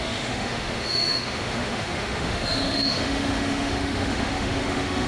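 Steady rain falling over a city, an even hiss. A low steady hum, like a distant engine, comes in about two and a half seconds in, with two brief faint high squeaks.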